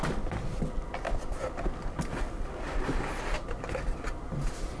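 Cardboard packaging being handled: a box sliding and scraping out of its outer sleeve, and a cardboard lid being lifted off an inner box, with light taps and rustles. The loudest sound is a short sharp scrape right at the start.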